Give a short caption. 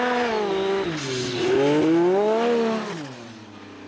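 Turbocharged Yamaha Nytro snowmobile's four-stroke three-cylinder engine revving hard through a series of rising and falling pulls.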